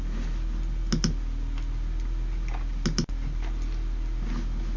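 Computer mouse clicking: two quick double clicks, about a second in and about three seconds in, over a steady low electrical hum.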